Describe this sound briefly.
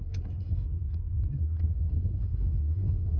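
Steady low rumble of a car being driven, road and engine noise heard from inside the cabin, with a few faint clicks.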